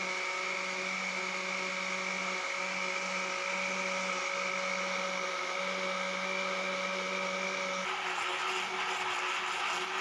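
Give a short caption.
Electric countertop blender running steadily at full speed, its motor whining as it purées a milk, date and banana mixture.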